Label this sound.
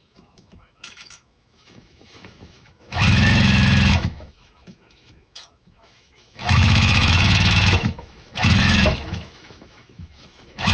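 sewing machine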